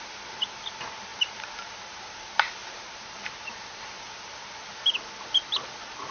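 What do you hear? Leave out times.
Baby chicks and turkey poults peeping: short high chirps in quick runs of two to five, on and off throughout, with a few sharp clicks.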